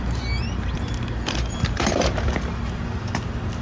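A single loud knock or clatter about two seconds in, over a low steady rumble.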